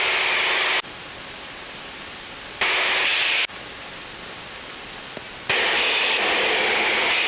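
Cockpit noise of a Lancair Legacy light aircraft in flight, engine and airflow heard as a steady hiss through the headset intercom. The intercom feed cuts in and out abruptly three times, jumping between a loud hiss and a quieter one.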